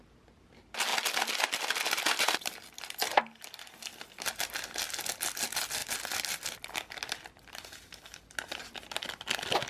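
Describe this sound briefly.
Plastic film and packaging crinkling and tearing in bursts as an instant noodle cup is unwrapped and its seasoning packets handled.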